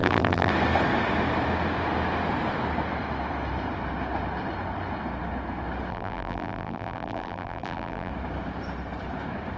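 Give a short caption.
Limited express train running away along the track.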